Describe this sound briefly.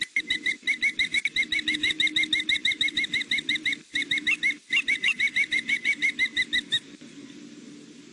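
Juvenile osprey food calling.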